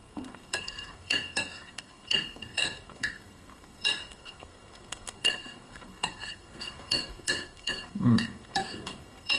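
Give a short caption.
Metal spoons and forks clinking and tapping against ceramic plates and a bowl while eating.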